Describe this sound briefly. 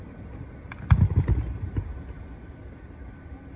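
Fireworks bursting.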